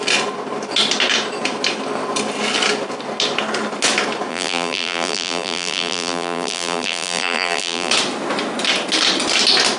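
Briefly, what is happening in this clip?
Mustard seeds spluttering in hot oil while tempering.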